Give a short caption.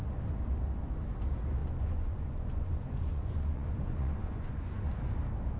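A VDL Futura coach driving at motorway speed, heard from the driver's seat: a steady low drone of engine and road noise.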